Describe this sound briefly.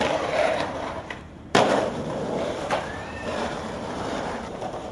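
Skateboard wheels rolling on concrete, broken by repeated tail pops, landings and sharp clacks of the board and trucks hitting the ground and ledges.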